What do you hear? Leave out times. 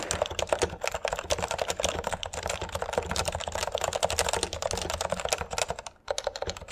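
Realforce R2 keyboard with 55 g Topre switches being typed on fast in continuous runs, broken by a few short pauses.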